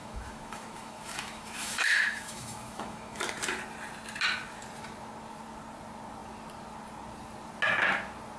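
Small hard objects clicking and clinking as a motor's packaging and small metal accessories are handled on a tabletop: a handful of short, sharp knocks, the loudest about one and a half seconds in and a quick double click near the end.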